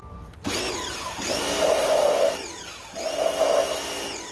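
Pressure washer in short bursts: its motor and pump spin up with a rising whine about half a second in, run with the hiss of the water jet, then wind down as the trigger is let go, and start again twice more, the third time near the end. The jet is blasting leftover diesel soot out of an aluminium intake manifold.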